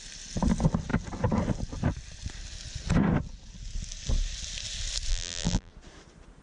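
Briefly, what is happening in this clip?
Campfire hissing and sizzling under metal camp cookware, with several knocks of metal cups and pot being handled over a heavy low rumble on the microphone.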